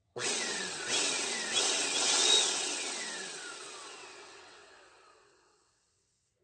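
Bissell PowerForce upright vacuum's motor switched on, running loudly for about two seconds, then switched off and winding down with a falling whine that fades out over about three seconds. This is a power-on test after a power cord repair, and the motor runs without its post-motor filter fitted.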